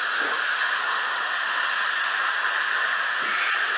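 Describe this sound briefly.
Dental suction running with a steady, even airy hiss, broken only by a few faint clicks.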